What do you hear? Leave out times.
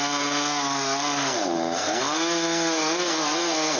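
Chainsaw running at high speed while cutting a notch into a large 8-by-8 timber beam. Its pitch dips sharply and recovers several times, about five.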